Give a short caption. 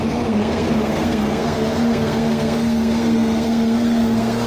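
Diesel pickup truck at full throttle pulling a weight-transfer sled, its engine note steady and strong.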